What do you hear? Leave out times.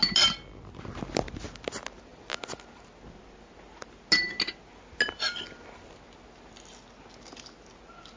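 Scattered small cracks and crunches of a boiled balut's eggshell being peeled, with a metal spoon clinking and scraping in the egg and some chewing.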